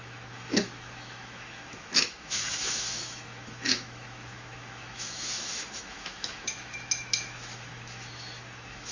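Calligraphy pen scratching across paper in short strokes, between a few sharp clicks and light clinks. A steady low hum runs underneath.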